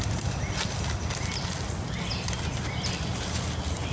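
A clear plastic bag handled with a few sharp crinkles, over a steady low rumble. Short chirping calls repeat every second or so in the background.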